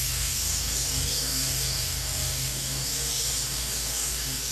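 SATA 1500 SoLV HVLP spray gun spraying purple paint in one steady pass of about five seconds: an even hiss of air that starts and stops abruptly with the trigger.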